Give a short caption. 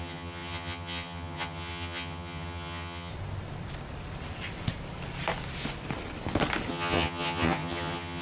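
Objects being handled and moved about.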